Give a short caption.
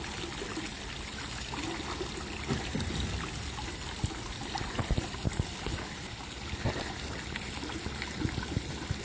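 Water from a home-built PVC pipe fountain spraying and trickling steadily into a plastic kiddie pool, with a few sharp knocks now and then.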